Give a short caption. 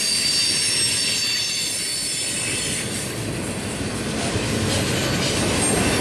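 Railroad tank cars of a freight train rolling past, their wheels squealing in several high, steady tones over the continuous rumble of the cars on the rails.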